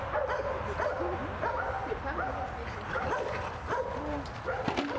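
Dogs yipping and whining as they play, in many short high calls, some sliding in pitch, over a steady low rumble.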